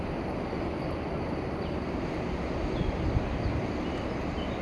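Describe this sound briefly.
Steady outdoor wind rushing on the camera's built-in microphone.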